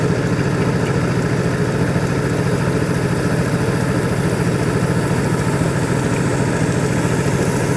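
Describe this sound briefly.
A small engine idling steadily with a low, even hum.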